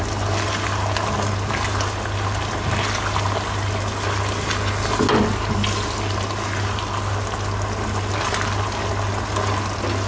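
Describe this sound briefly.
Thick sauce simmering in a stone-coated wok as meatballs and peppers are stirred with a silicone spatula, over a steady low hum.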